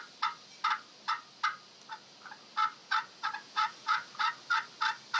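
Slate-over-aluminum friction turkey call (pot call) worked with a striker, giving a string of about seventeen short, sharp hen-turkey calls roughly a third of a second apart. Two softer notes come a little before the middle, then a steadier run of about three calls a second.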